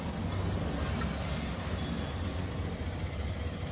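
A vehicle engine idling steadily, with a low, even rumble.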